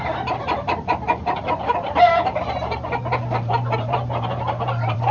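A crowd of chickens clucking loudly in a coop, with rapid overlapping short calls and one louder drawn-out squawk about two seconds in.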